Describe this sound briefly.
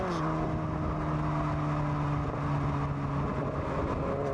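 Kawasaki Z900's inline-four engine through a Zard full exhaust system while being ridden. Its pitch climbs under throttle and drops at shifts or roll-offs several times, with steady stretches of cruising between.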